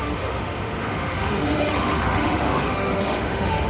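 KiHa 183 series diesel train pulling slowly into a station: a steady low engine rumble that grows gradually louder as it approaches, with a thin, high wheel squeal from about one and a half seconds in to about three seconds.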